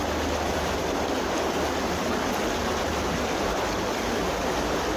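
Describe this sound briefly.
Steady rush of flowing water from a stream, even and unbroken.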